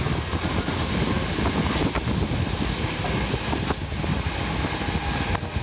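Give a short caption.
Passenger train running at speed, heard from inside the carriage.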